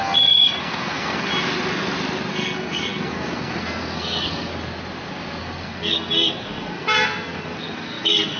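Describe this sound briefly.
Road traffic with motorcycles and cars passing, and vehicle horns honking several times.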